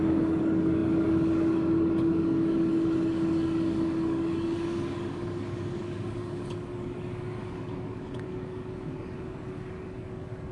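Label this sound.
haul truck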